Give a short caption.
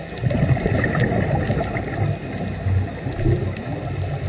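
Scuba diver breathing through a regulator underwater.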